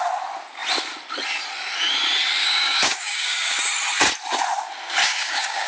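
Kyosho DBX VE 2.0 RC buggy's brushless electric motor whining, rising in pitch as it accelerates about one and a half seconds in, with three sharp knocks as the buggy lands and bounces on the asphalt.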